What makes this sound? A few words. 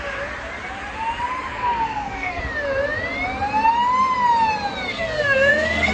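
fire truck siren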